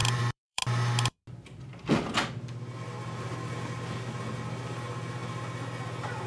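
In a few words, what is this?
light switch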